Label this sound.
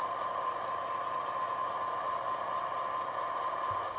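hum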